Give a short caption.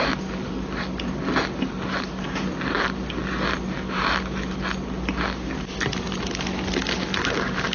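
Biting into and chewing a packed cornstarch brick: a long run of crunching, crackling bites.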